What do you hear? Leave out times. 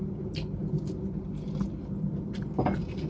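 Close-miked biting and chewing of salt-cured chicken, with small wet mouth clicks all through over a steady low hum.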